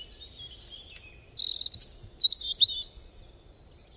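Birdsong: chirps, whistled glides and a rapid trill, loudest around the middle and thinning out toward the end.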